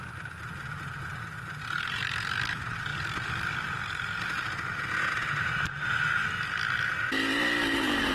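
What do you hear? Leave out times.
Dirt bike engine running as the bike is ridden over a rough dirt track, opened up in loud bursts of throttle several times.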